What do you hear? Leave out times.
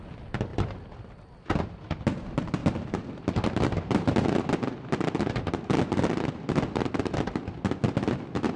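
Aerial fireworks display.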